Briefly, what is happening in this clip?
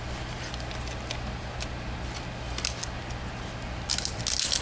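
Foil wrapper of a Pokémon Battle Styles booster pack being torn open and crinkled.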